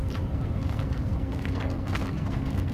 龍門漁港, Huxi Township - In the dock
In the dock, Tide
Zoom H2n MS +XY
Penghu County, Taiwan, 21 October, 10:07